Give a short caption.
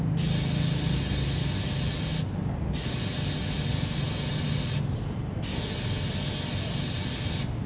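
TIG (gas tungsten arc) welding arc on a 316 stainless steel tube.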